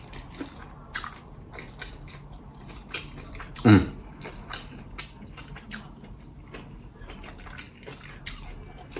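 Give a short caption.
Close-up chewing of a sauced boneless chicken wing: faint, irregular wet mouth clicks and smacks.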